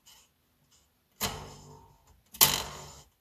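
A large coil spring inside a Philips record player's cabinet twanged three times, each sharp twang ringing on briefly and fading, the last the loudest.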